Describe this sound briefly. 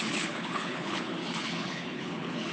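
Manual toothbrush scrubbing teeth.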